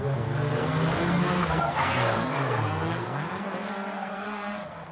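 Drift car's engine at high revs with tyres squealing as it slides past. The engine note dips sharply about three seconds in, comes back up, then fades away.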